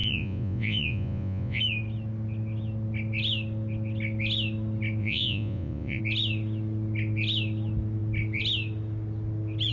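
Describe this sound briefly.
Northern mockingbird singing, running through a string of different phrases, each repeated several times.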